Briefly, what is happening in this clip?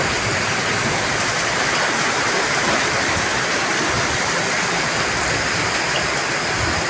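Heavy rain falling steadily, an even hiss that holds level throughout.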